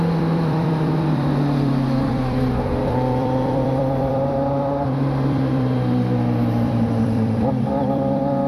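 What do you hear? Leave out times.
Motorcycle engine running under way.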